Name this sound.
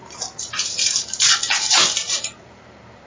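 card pack wrapper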